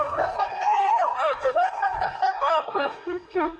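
High-pitched laughter: a quick run of short rising-and-falling squeals, with one longer held note about half a second in.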